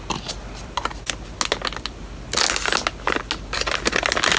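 Small cardboard blind box being opened, then the sealed black bag inside crinkling and tearing open, with the densest crinkling about two and a half seconds in and again near the end.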